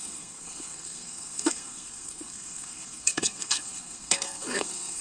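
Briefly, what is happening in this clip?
Marinated chicken sizzling and frying in an aluminium pot over a wood fire while it is stirred with a stick.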